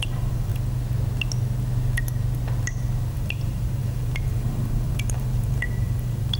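A steady low hum with irregular sharp clicks over it, roughly one or two a second, each with a brief high ping. It starts and cuts off abruptly.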